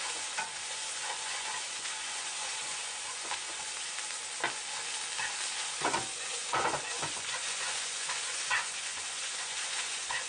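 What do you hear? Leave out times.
Hita-style yakisoba noodles, bean sprouts and garlic chives sizzling steadily in a frying pan as they are stir-fried with wooden chopsticks, the noodles frying until crisp.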